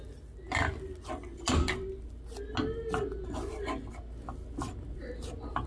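Hand kneading and pressing dough in a ceramic bowl: faint rubbing and squishing, with two sharp knocks about a half and one and a half seconds in and lighter taps after.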